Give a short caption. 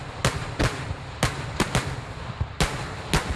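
Daylight fireworks.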